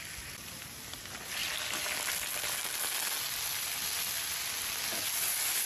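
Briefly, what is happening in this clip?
Food sizzling in hot oil on a portable gas stove.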